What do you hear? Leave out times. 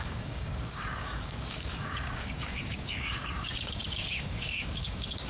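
Steady high-pitched drone of insects in a summer lotus pond, with short chirping trills that come and go.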